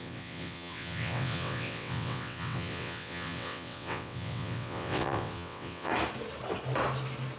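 Cream sauce with chicken fillets simmering in a frying pan, bubbling steadily, with a few sharp pops in the second half as bubbles burst.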